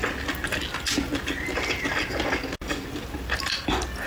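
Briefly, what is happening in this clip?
Close-miked eating of noodles and meat slices in spicy chili-oil broth: wet slurping and chewing, with three louder slurps spread through and small clicks of chopsticks.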